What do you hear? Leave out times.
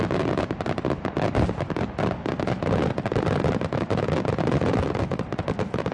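Aerial firework shells bursting in rapid, unbroken succession: a dense, continuous run of bangs with no pause.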